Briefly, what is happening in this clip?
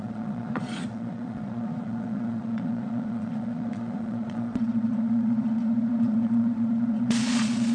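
Chef's knife slicing bell peppers on a wooden cutting board.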